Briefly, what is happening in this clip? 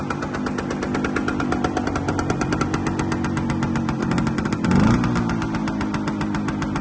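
1960 Lambretta L1 scooter's single-cylinder two-stroke engine idling steadily.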